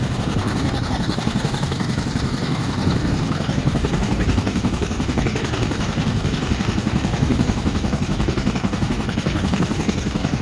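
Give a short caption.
Boeing CH-47 Chinook twin-turboshaft, tandem-rotor helicopter running on the ground with its rotors turning.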